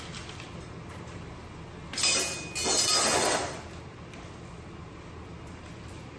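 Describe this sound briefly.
Surgical instruments and sterile supplies being handled on a draped back table, with rustling and clinking in a few bursts.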